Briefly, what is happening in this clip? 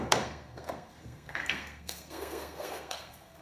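Handling noises on a wooden table.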